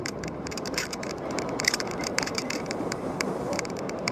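Road bike riding along a city street in traffic: a steady rush of road, wind and traffic noise with many small irregular rattles and clicks from the bike.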